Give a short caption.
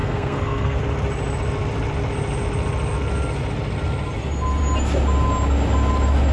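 Heavy diesel trucks and paving machines running steadily on a road-resurfacing site.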